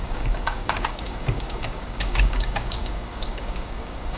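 Computer keyboard keys and mouse buttons clicking at irregular intervals while shortcuts are pressed in 3D modelling software.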